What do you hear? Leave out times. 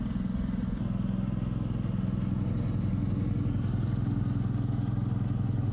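Lawn mower engine running steadily at working speed.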